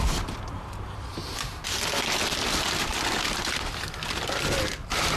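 Crumpled brown kraft packing paper crinkling and rustling as it is pulled out of a cardboard box, after a bump of the cardboard box lid right at the start.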